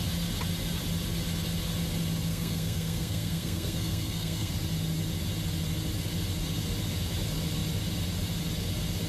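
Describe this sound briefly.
Diesel-electric banking locomotive running under load, a steady loud engine drone heard from its cab.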